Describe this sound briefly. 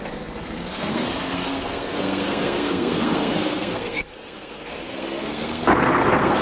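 Heavy gunfire with explosions.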